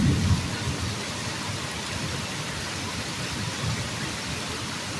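Heavy rain pouring steadily on open ground and pavement, with a low rumble swelling in the first half second and again faintly near the end.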